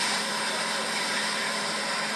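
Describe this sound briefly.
Steady mechanical whir and hiss of motorised arthroscopy equipment running during knee arthroscopy.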